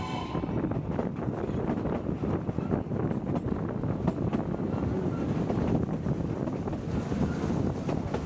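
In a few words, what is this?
steam train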